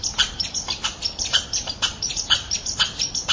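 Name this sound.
red squirrel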